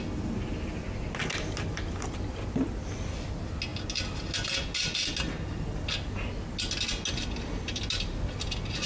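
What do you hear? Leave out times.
Metal bolts, nuts and a steel clip clinking and rattling against the tandoor's metal drum as they are fitted by hand, in several short bursts of clicks.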